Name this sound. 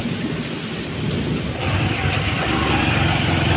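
thunder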